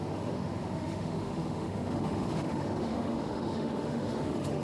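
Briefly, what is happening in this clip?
Bakery machinery running: a conveyor bread oven gives a steady mechanical noise.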